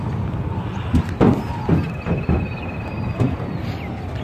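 A few sharp knocks and clicks over faint outdoor background, the loudest about one and a half seconds in. A faint, thin, high steady tone runs for about a second and a half in the middle.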